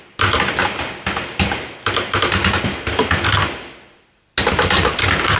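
Typing on a computer keyboard: quick runs of key clicks that stop for about half a second around three and a half seconds in, then start again.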